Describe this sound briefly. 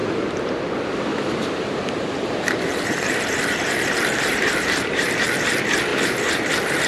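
Steady rush of a shallow river running over rocks.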